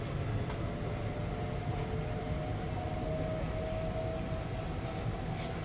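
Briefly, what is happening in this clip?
Kawasaki–CRRC Sifang C151B metro train running, heard from inside the carriage: a steady low rumble of wheels on track with a thin motor whine that rises slowly in pitch as it gathers speed.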